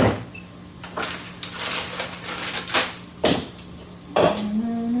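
Kitchen dishes and utensils clattering: four sharp clinks and knocks, the first the loudest, over a steady low hum.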